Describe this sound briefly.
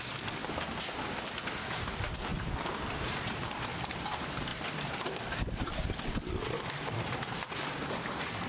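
Hail and heavy rain pelting hard surfaces: a dense, steady clatter of sharp ticks over the hiss of rain.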